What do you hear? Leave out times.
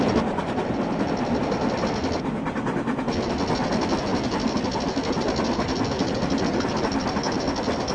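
Ride-on garden-scale model locomotive, a BR Britannia No. 70000, running along its track.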